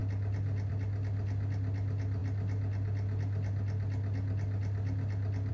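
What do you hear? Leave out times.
Electric hydraulic pump of a concrete compression testing machine running with a steady low hum while it loads a concrete test cube.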